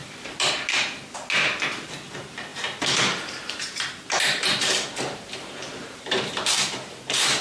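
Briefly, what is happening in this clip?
Irregular clicks, taps and knocks as a handle is unscrewed from a refrigerator's glass door, the tool and handle rattling against the door.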